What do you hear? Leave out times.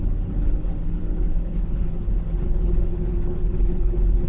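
Dodge Power Wagon's Hemi V8 and drivetrain rumbling steadily as the truck crawls through snow in four-low with front and rear lockers engaged.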